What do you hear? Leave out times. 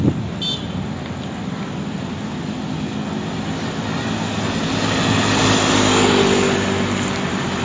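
Road traffic going by close at hand: motorbikes and scooters pass with a steady engine and tyre noise.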